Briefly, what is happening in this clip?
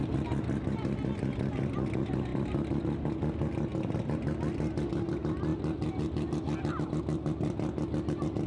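Drag racing car's engine idling loudly and steadily, with a choppy, evenly pulsing rhythm.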